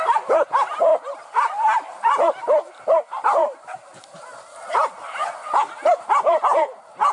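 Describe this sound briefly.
A pack of hunting dogs barking and yelping in quick, overlapping bursts, with a few short lulls between flurries.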